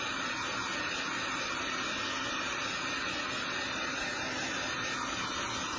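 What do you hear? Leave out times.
Hair dryer blowing steadily.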